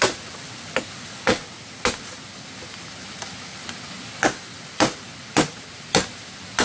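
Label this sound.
chopping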